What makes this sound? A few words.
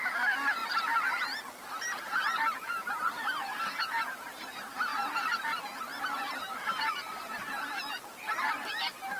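goose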